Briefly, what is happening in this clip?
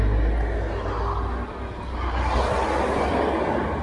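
Street traffic.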